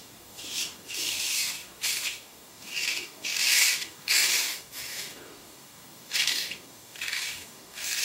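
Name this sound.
straight razor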